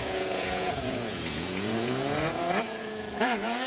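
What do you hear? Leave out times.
Sport motorcycle engine revving under a stunt rider's throttle.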